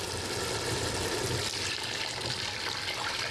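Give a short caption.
Large aluminium pot of broth boiling hard on the stove, a steady bubbling and hissing, with broth splashing as it is ladled out and poured into a bowl.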